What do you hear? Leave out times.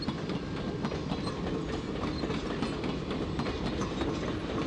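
HO scale model freight train rolling past, its metal wheels clicking rapidly and steadily over the track joints.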